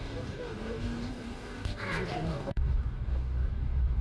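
Indistinct voices chattering, with a higher-pitched voice and a laugh. About two-thirds through, a sharp click cuts them off, and a low steady rumble takes over.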